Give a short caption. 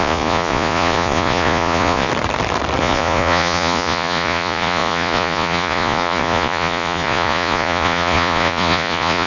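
Steady rain falling on canvas tents, plastic tarps and gravel: an even, dense hiss of many small drops with no let-up.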